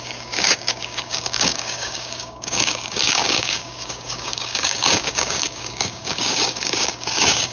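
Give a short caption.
Clear plastic wrap around a bundle of cigars crinkling in irregular bursts as hands grip and pull at it.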